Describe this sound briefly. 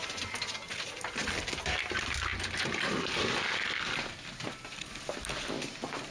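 A door being worked by its knob amid rustling handling noise and clicks.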